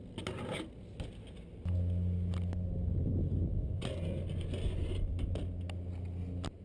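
BMX bikes rolling on concrete skate park surfaces, with several sharp knocks and clacks of the bike landing and striking ledges. A steady low hum from the tyres sets in after a couple of seconds and cuts off suddenly near the end.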